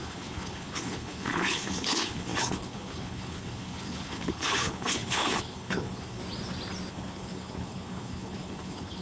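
A person eating a ripe mayapple whole, seeds and all: a few short bursts of mouth noise in two clusters about three seconds apart, over steady chirping of crickets.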